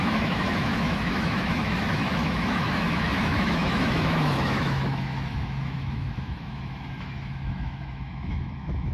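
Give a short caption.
A passenger train's coaches rushing past at high speed, a loud steady roar of wheels on rail and air.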